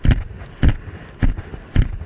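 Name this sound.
helmet camera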